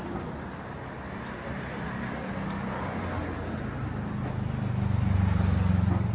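Street traffic noise with a motor vehicle's engine drawing close and passing, its low hum growing louder to a peak about five to six seconds in, then fading.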